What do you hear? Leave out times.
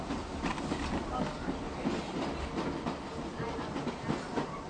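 New York City Subway 7 train running at speed, heard from inside the car: a steady rumble with the wheels clicking and clacking on the track.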